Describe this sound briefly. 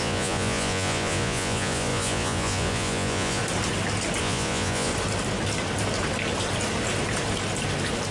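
Steady rain falling on leaves and wet stone steps, a dense hiss full of small drop ticks.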